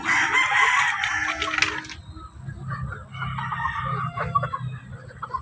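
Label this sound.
chicken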